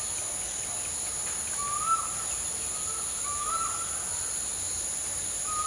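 Steady high-pitched insect drone, with a bird's short call sounding about five times, each note briefly rising and then dropping away.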